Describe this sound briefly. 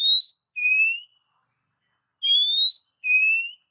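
Oriental magpie-robin singing: a run of short, rising whistled notes, often in pairs of a lower and a higher note.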